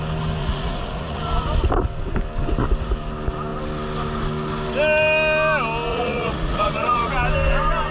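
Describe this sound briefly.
Motorboat engine running at a steady, even drone under way.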